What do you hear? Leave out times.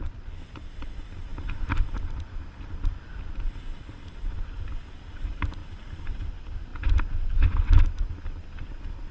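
Mountain bike riding over a dirt forest trail.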